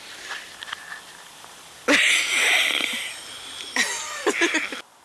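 Close non-speech vocal sounds: a sudden loud breathy burst, then a few short squeaky cries about two seconds later, cutting off suddenly.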